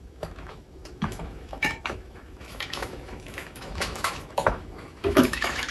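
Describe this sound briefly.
Footsteps over a floor littered with broken plaster, tiles and debris: an irregular run of light crunches, clicks and scuffs as people walk.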